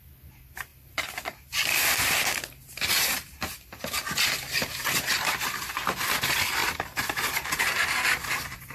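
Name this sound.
wrapper and paper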